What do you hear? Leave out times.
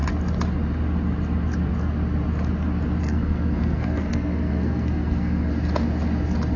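Young kitten crunching dry kibble from a bowl: irregular, quick crisp clicks, over a steady low hum.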